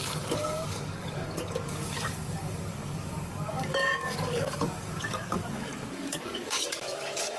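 Water poured from a steel container into a pressure cooker of soaked dal, then a steel ladle stirring and knocking against the cooker, with one sharp ringing clang about four seconds in and a few lighter knocks near the end. A low steady hum runs underneath and stops near the end.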